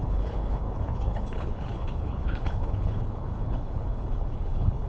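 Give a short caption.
A small kick scooter being handled and wheeled along.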